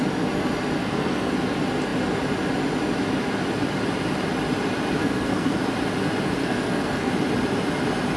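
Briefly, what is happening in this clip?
Steady cabin noise of a Boeing 737-700 in flight: the hum and whine of its CFM56-7B turbofan engines over the rush of air along the fuselage.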